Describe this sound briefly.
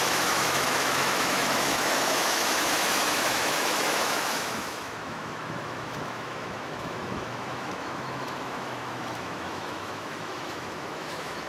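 Steady rush of a swollen river in flood, fading in from silence.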